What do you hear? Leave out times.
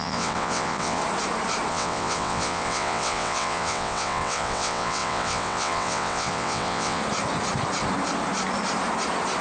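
Kapalabhati breathing.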